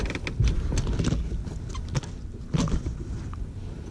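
A handful of sharp clicks and knocks from handling a just-landed bass and the landing net on a boat deck while the lure is unhooked, over steady low background noise.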